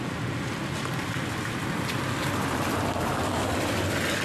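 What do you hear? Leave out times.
Cars and motorbikes driving through a flooded street, their engines and tyres in shallow floodwater over a steady wash of traffic and wind noise.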